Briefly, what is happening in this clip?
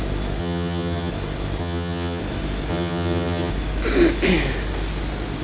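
Steady low electrical hum made of several even tones.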